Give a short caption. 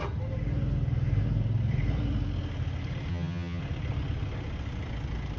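Bugatti Type 35's straight-eight engine, just started.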